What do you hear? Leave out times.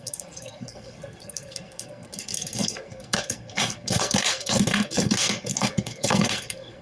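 Plastic squeeze bottle of thick gel cleaner squeezed hard by hand, the gel spurting and squelching out onto wet sponges with quick crackling and popping. It comes in stretches.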